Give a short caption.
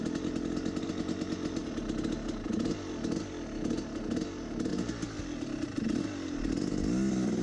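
Yamaha YZ250 two-stroke dirt bike engine revving up and down as it is ridden, heard on board the bike.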